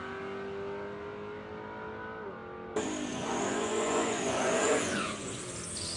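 Car engines revving. One engine note is held steady, then an abrupt change about halfway in brings a louder engine whose pitch climbs and then falls away.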